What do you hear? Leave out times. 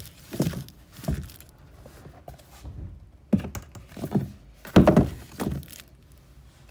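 Books being handled and slid into place on a bookshelf: a run of knocks, scrapes and rustles.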